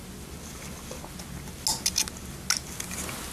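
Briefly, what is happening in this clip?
Scattered light clicks and taps of small hard parts as a prop shaft is worked through an R. M. Young Wind Monitor's nose cone to push out its flange bearings.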